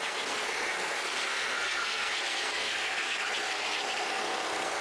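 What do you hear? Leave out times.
Go-kart engine running hard.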